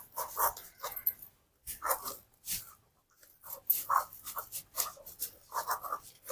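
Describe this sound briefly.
Hand kneading soft cooked rice-flour dough in a steel pan: irregular short squishing strokes as the fingers press and fold the dough, with some scraping against the metal.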